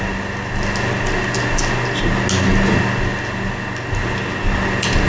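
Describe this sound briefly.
A few scattered sharp clicks and taps of small plastic parts being handled as a battery is fitted into a pet collar tag, over a steady low electrical hum.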